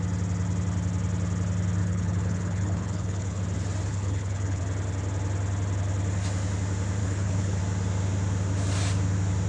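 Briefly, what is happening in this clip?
Two CC 205 diesel-electric locomotives pulling a long loaded coal train slowly closer, their engines giving a steady low drone that grows gradually louder.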